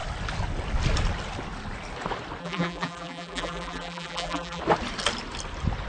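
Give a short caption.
Gusts of wind buffeting the microphone over small waves lapping against the rocky shoreline.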